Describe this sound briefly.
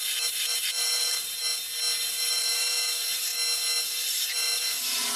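Wood lathe running with a steady hum while a turning chisel cuts a spinning walnut blank, giving irregular scraping strokes as the cut comes and goes.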